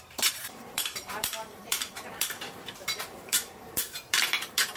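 Hand hammer striking a red-hot leaf-spring steel billhook blade on a steel anvil block, a steady run of sharp blows about two a second.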